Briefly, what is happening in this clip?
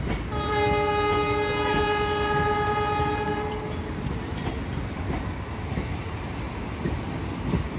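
Passenger coaches rolling past on the rails with a steady rumble as a train pulls out.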